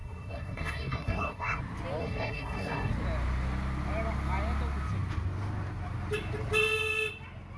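Low engine and road rumble from a moving vehicle, with voices around it. A vehicle horn honks once for about half a second near the end, the loudest sound.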